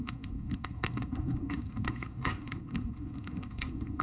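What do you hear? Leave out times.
Wood campfire burning, crackling and popping irregularly, with a few sharp, loud pops, over a low steady rumble.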